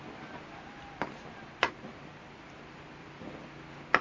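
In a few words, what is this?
forge blower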